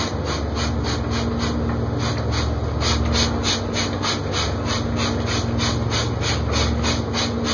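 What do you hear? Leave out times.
Praying mantis chewing a moth close to the microphone.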